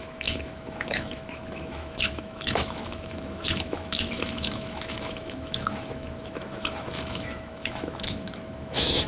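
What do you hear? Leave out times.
Eating sounds: crunchy bites into the crisp crust of Jollibee spicy Chickenjoy fried chicken and wet chewing, with many sharp, irregular crackles and smacks.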